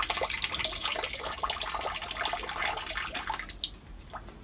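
Water pouring in a thin stream out of a part from a flooded Worcester Bosch gas boiler and splashing into a plastic tub. The stream stops about three and a half seconds in, leaving a few drips. The boiler was flooded by rainwater backing up a condensate pipe teed into a rainwater downpipe.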